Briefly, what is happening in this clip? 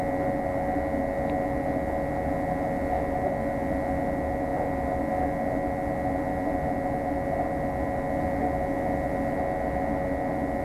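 Steady hum of a commercial gas water heater's burner running at high fire, with a low rumble under several steady whining tones from motors running nearby.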